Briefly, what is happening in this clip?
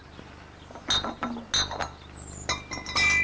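Glass pint milk bottles clinking as they are set down on a hard step.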